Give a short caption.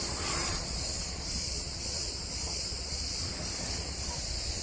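A dense chorus of cicadas, a steady high-pitched buzzing drone with a faint pulsing in it.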